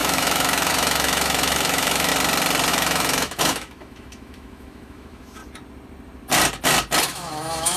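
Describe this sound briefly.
Impact wrench hammering on a threaded pulling rod, pressing a wheel hub into a new rear wheel bearing.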